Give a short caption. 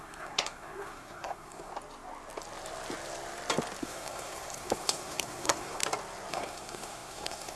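Meat sizzling as it fries over a campfire, with frequent sharp pops and crackles throughout.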